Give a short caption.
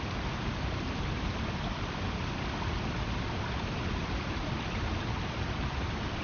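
Steady rushing water, an even unbroken noise.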